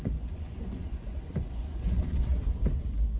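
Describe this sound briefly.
Car driving: a steady low rumble of engine and road heard from inside the cabin, with many small clicks and knocks throughout.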